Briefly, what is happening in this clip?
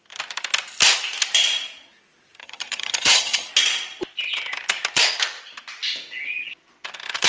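Toy Nerf dart blaster fired repeatedly.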